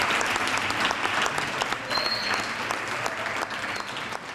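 Audience applauding, the clapping thinning and fading out toward the end, with a brief high tone about one and a half seconds in.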